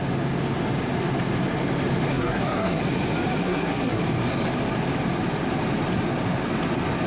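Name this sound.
vehicle engine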